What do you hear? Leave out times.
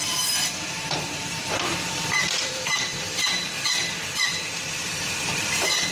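Butcher's band saw running, its blade cutting through bone-in meat, with many short sharp clacks as cut pieces are pushed across and land on the steel table.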